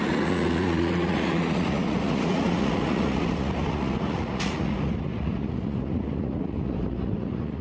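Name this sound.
fire engine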